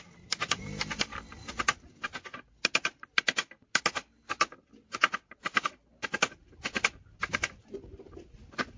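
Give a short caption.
Sharp taps and knocks in quick runs of two to four strikes, repeated with short gaps, from hand work while kitchen cabinet doors are being fitted.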